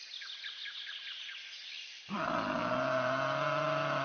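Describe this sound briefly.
American bison bellowing.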